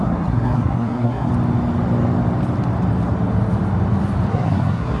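A motor vehicle engine running steadily, a low hum whose pitch drifts slightly.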